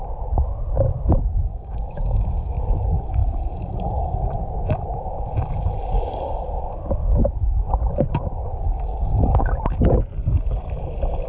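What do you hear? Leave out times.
Muffled underwater sloshing and rumbling of lake water, picked up by a camera in a waterproof housing held below the surface, with scattered small clicks and knocks throughout.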